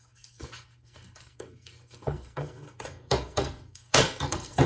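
Thin clear protective plastic film being peeled off a hard plastic laptop case shell and handled, crinkling in a run of sharp crackles from about two seconds in, loudest near the end.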